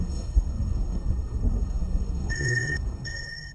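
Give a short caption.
Paragliding variometer beeping its climb tone.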